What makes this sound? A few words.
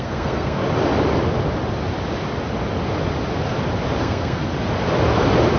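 ocean waves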